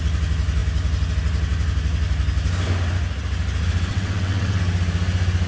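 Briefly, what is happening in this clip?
Polaris Sportsman ATV engine running at low throttle while being driven up onto a utility trailer.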